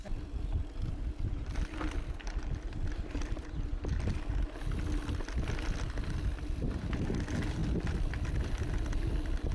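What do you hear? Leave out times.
Mountain bike riding down a dirt singletrack: a continuous low rumble of the tyres over dirt and roots, with frequent short knocks and rattles from the bike as it rides over the bumps, and wind on the microphone.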